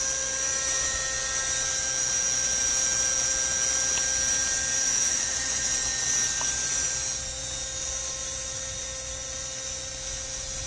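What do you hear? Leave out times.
Radio-controlled model helicopter in flight: its small engine and rotors give a high-pitched, steady whine.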